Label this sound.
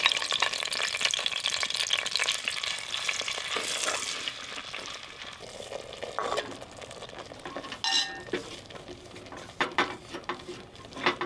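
sizzling food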